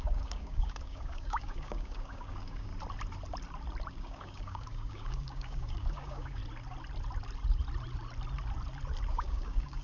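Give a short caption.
Wind rumbling on the microphone and water lapping at a small fishing boat.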